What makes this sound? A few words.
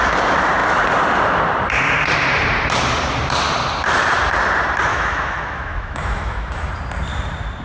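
table tennis ball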